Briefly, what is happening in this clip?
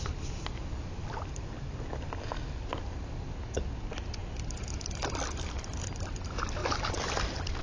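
Water splashing and trickling as a hooked rainbow trout is reeled in to the bank on a small spinning reel, over a steady low rumble with scattered light clicks.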